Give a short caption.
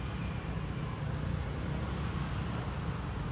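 Steady rumble of road traffic.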